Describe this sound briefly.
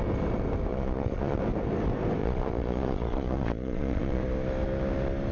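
A vehicle engine running at road speed under heavy wind noise on the microphone.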